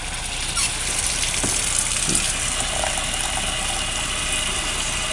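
Kitchen tap running into a metal saucepan holding meat and tomato sauce; the water comes on about half a second in and then runs with a steady splashing hiss as the pot fills.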